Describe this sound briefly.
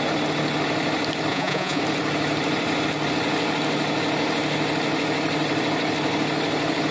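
Diesel locomotive engine running steadily at low speed with an even hum as a train moves slowly.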